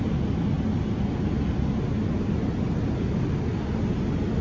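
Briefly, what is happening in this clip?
Steady, deep cabin noise of an airliner in cruise flight, heard from inside the passenger cabin.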